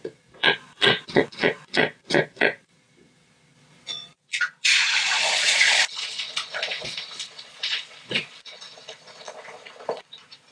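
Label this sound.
water tap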